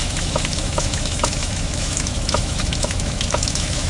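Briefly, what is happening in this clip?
Ground pork, chorizo and chicken sizzling in an electric skillet while a plastic meat chopper stirs and breaks up the meat.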